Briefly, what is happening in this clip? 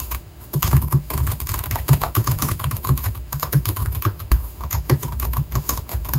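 Typing on a Samsung Smart Keyboard Trio 500: a fast, continuous run of key clicks with a few brief pauses.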